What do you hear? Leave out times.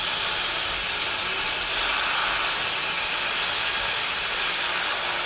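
Small electric belt grinder running with a 5160 steel katana blade held against the belt.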